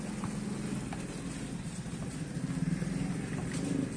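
Motorcycle engine running loudly at high revs, its pitch wavering up and down as the rider works the throttle.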